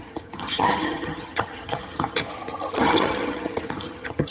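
Tennis ball struck back and forth in a rally: sharp racket hits and ball bounces on a hard court, the loudest hit about three seconds in, each followed by a short echo of a large indoor hall.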